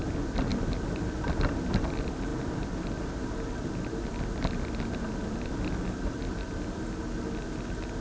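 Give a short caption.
Steady rumble of wind on the microphone and road noise from a camera travelling along a paved road.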